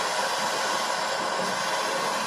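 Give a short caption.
Hand-held gas torch burning with a steady rushing hiss while its flame is played on an old radiator to melt solder.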